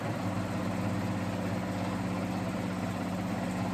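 Electric sewing machine running steadily at speed, the needle stitching in a rapid, even rhythm over the motor's hum while top-stitching fabric.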